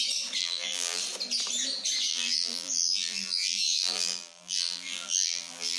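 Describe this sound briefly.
Many small birds chirping and chattering at once, shrill and dense, with repeated rustling and knocks of a plastic sack being handled.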